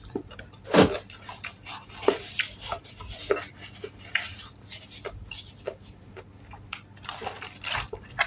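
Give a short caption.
Close-up chewing and biting of crispy Jollibee Chickenjoy fried chicken: irregular crunches, bites and wet mouth sounds, with a few busier stretches of crunching and paper rustling.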